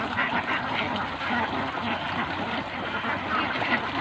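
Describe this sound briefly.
A flock of domestic itik ducks quacking and chattering continuously.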